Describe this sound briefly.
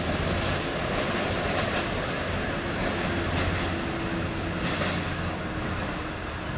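Class 222 Meridian diesel multiple unit pulling away, its underfloor Cummins diesel engines running under power with wheels clicking over the rail joints and points.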